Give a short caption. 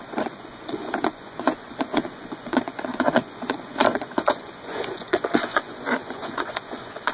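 Light, irregular clicks and rattles of a 7 mm socket on a long extension being worked on the console screws.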